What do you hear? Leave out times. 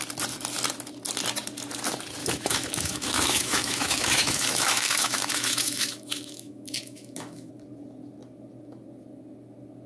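Aluminium foil wrapper being peeled off a Chupa Chups chocolate egg by hand.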